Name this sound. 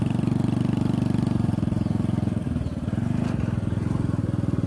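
motorcycle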